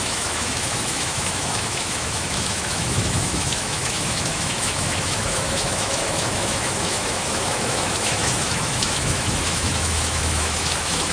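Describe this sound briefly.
Steady rain falling.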